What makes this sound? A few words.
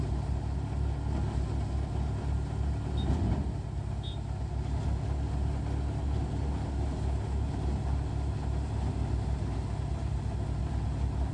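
tractor thresher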